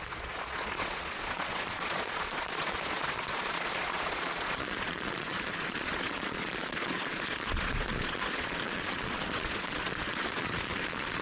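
Rain pattering on a tent's flysheet, heard from inside the tent: a dense, steady patter of drops that builds over the first couple of seconds into a heavy downpour.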